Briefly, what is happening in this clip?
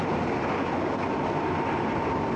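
Cheese-curl snack processing line machinery running: a loud, steady mechanical noise from the conveyors and rotating seasoning drum, with a thin steady whine in it.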